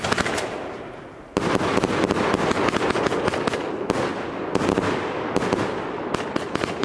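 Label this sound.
firework cake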